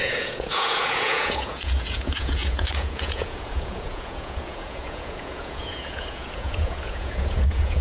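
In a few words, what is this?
insects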